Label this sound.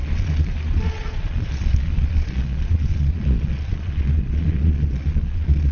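traffic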